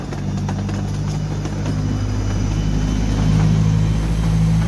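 Miniature railway train under way: a steady engine drone over the low rumble of the wheels, growing louder about three and a half seconds in.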